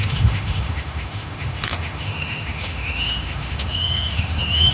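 A small bird calling: a run of short, high chirps, repeating roughly every half second from about two seconds in, over a faint low rumble. One sharp click just before the chirps begin.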